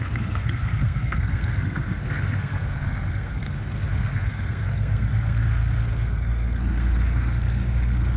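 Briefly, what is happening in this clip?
Water churning and splashing as a flock of American white pelicans feeds in the shallows, as a steady hiss with small scattered splashes. A low rumble that swells and fades runs underneath.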